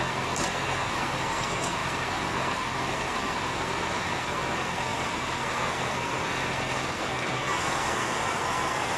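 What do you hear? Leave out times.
Fire engine's engine running steadily with its pump engaged, feeding the charged hose lines at the pump panel, a steady tone sounding over the low hum.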